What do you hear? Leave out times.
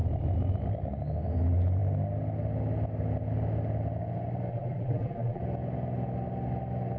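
Diesel pickup truck engine running loud through a chrome exhaust stack in its bed, heard right beside the stack as the truck drives slowly.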